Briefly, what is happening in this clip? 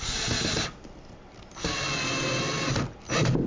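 Cordless drill driving a screw into a wooden footrest rail in three bursts.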